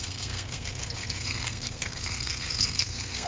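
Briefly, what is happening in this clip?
Garden hose spraying water onto a lawn, a steady crackling hiss of splashing water, as a wheaten terrier puppy snaps and splashes at the stream. A few short, brief noises stand out here and there.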